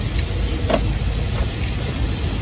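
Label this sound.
tongs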